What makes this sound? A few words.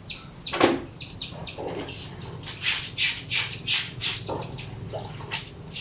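rooster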